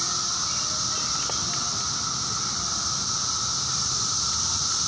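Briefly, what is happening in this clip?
Loud, steady chorus of 17-year periodical cicadas: a continuous high buzzing drone with a steady lower hum beneath it.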